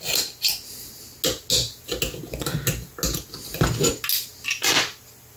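Irregular clicks and clinks of small metal hardware (a hex key, screws and T-nuts) knocking against an aluminium extrusion and 3D-printed parts as they are fitted by hand, with the loudest knock a little past four and a half seconds in.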